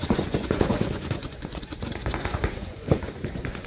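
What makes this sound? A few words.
paintball marker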